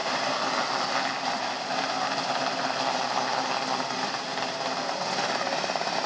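Westland Sea King helicopter hovering, its main and tail rotors and twin turboshaft engines making a loud, steady noise.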